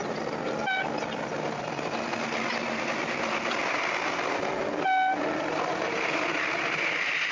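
Sanriku Railway 36-200 series diesel railcar running on the track, sounding its horn in two short toots, a brief one about half a second in and a longer one about four and a half seconds in. The running noise grows louder and hissier near the end as the railcar runs through a tunnel.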